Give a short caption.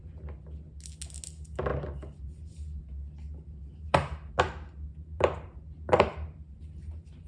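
Silicone pop-it bubbles pressed down one after another by a finger, each giving a short, sharp pop, in irregular runs of two to five with short pauses between.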